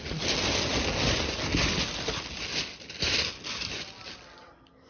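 A plastic shopping bag and the clothes' plastic packaging rustling and crinkling as items are handled, tailing off to quiet near the end.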